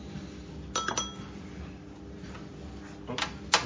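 Metal spoons clinking against a sauce bowl and a metal baking tray while tomato sauce is spread onto pitta breads. There is a short ringing clink about a second in, then several more clinks near the end, the loudest just before it ends.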